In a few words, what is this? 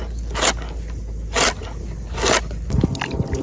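crunch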